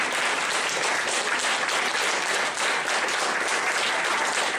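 A roomful of people applauding steadily: dense, continuous clapping with no breaks.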